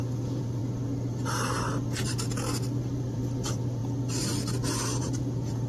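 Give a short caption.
Pen tip drawing on a pad of lined paper: a series of faint, short scratchy strokes as lines are drawn.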